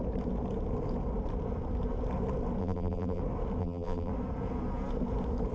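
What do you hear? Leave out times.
Gravel bike descending a gravel road at speed. Its 40 mm tubeless tyres give a continuous rumble over the loose surface, and the bike rattles and knocks over the bumps.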